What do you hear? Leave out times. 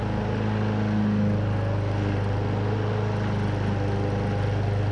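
Honda single-cylinder engine of a Toro Super Recycler walk-behind lawn mower running at a steady speed while cutting moderately wet, tall grass, with only slight swells in its note.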